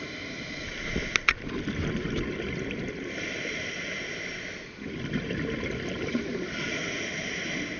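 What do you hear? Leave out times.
Scuba diver breathing through a regulator underwater: a hiss on each inhale.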